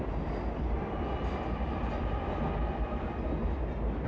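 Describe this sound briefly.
Commuter train running along the track, heard from inside the carriage: a steady rumble of wheels on rails and the rattle of the car.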